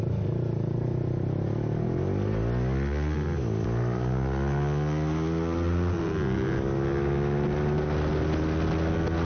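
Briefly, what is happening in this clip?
Yamaha R15 V3's single-cylinder engine through an aftermarket R9 Alpha exhaust, accelerating hard through the gears.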